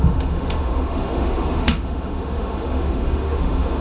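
Steady low machinery hum, with one sharp click about two seconds in as the console's access hatch is unlatched and opened.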